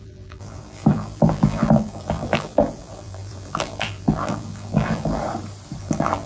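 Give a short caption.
A wooden spoon stirring melting butter in an aluminium pot, knocking and scraping irregularly against the pot, over a low steady hum.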